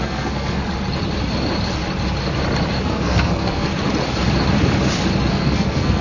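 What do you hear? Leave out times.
Boat engine idling steadily, out of gear, with wind and water noise over it.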